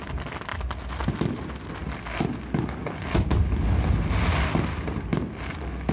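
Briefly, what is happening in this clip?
Aerial fireworks display: shells bursting in a dense, unbroken series of bangs and crackles, with deep booms underneath.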